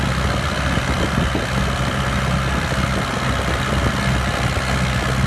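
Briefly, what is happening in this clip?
Massey Ferguson 178's four-cylinder Perkins diesel running steadily at full throttle under load, pulling a plough, heard from the driver's seat.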